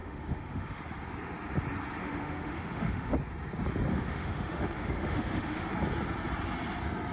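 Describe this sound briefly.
Heavy truck going past close by.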